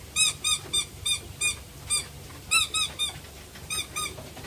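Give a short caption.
German Shepherd puppies whimpering: short high-pitched squeaks in quick runs of two to five.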